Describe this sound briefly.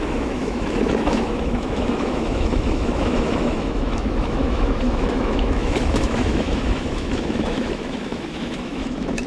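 Mountain bike ridden along a dirt trail: steady rolling noise from the tyres and rattle of the bike, with a few sharp knocks over bumps.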